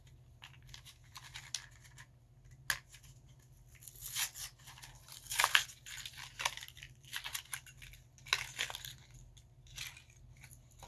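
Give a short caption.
Lure packaging crinkling and tearing in irregular bursts and crackles as it is pried open by hand to free a crankbait.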